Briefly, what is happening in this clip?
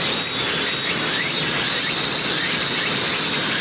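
Insects calling in a continuous chorus: a high steady trilling with repeated pulsing calls and short falling chirps, over a steady background hiss.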